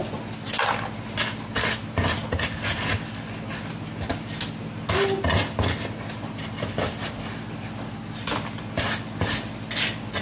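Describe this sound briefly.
Steel trowel scraping and tapping on wet cement mortar as it is smoothed: a run of short, irregular scrapes and clicks over a faint steady hum.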